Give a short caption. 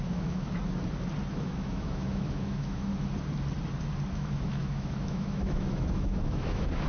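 Heavy rain falling while riding, a steady hiss over a continuous low rumble from wind buffeting the moving microphone.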